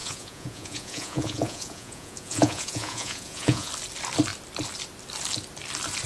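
Wooden spoon stirring a wet mix of raw ground beef, diced onion and bell pepper in a mixing bowl, with a few irregular knocks of the wood against the bowl.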